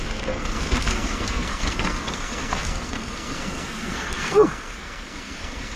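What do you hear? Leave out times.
Mountain bike tyres rolling and crunching over a soft, sandy dirt trail, with wind noise on the camera microphone.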